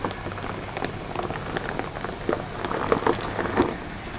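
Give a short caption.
Pickup truck crawling slowly over a rocky dirt trail: tyres crunching and popping on gravel and loose rock over a low engine hum, growing louder as the truck approaches.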